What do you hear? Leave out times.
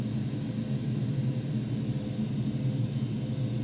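Steady, even low rumbling noise with a thinner hiss above it and a faint steady hum, unchanging in level.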